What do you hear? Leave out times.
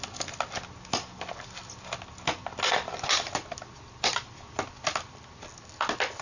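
Thin clear plastic packaging crinkling and crackling as it is squeezed and twisted by hand, in irregular sharp crackles and clicks.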